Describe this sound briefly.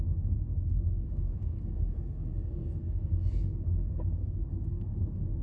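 Steady low rumble of a moving car heard from inside the cabin: engine and tyre noise on the road, with a few brief hisses over it.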